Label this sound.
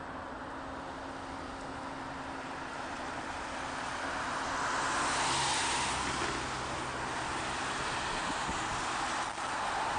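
traffic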